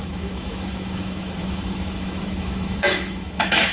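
Two short, sharp kitchen clatters against a large aluminium cooking pot, the first about three seconds in and a second just under a second later, over a steady low hum.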